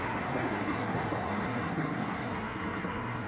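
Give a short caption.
Road traffic passing on a city street: a steady noise of vehicles that swells and fades as they go by.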